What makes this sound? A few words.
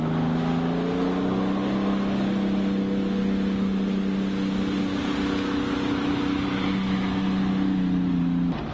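boat engine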